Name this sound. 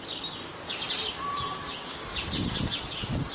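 birds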